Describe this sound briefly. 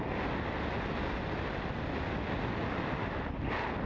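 Loud, steady rush of wind buffeting a body-mounted camera's microphone at wingsuit flying speed.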